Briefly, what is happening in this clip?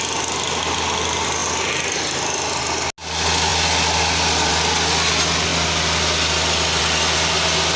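Heavy railway diesel engine running steadily.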